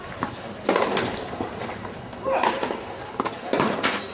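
Tennis balls struck by rackets and bouncing on a clay court during a rally: several sharp pops a second or more apart, the loudest about a second in.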